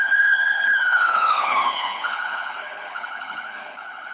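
Police car siren: a long high wail held steady, then falling in pitch about a second in, then switching to a fast, rapidly repeating pulsing tone about two seconds in, growing fainter toward the end.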